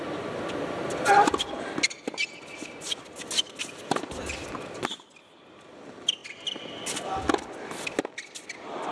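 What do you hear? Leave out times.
Tennis rallies on an indoor hard court: rackets striking the ball again and again, in sharp separate hits, between points.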